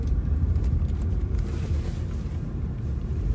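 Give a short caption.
Steady low rumble of a Chrysler 300 being driven, road and engine noise heard from inside the cabin.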